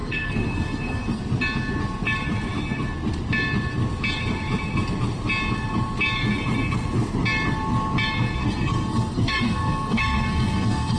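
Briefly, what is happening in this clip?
Chinese QJ 2-10-2 steam locomotive approaching under steam and growing steadily louder.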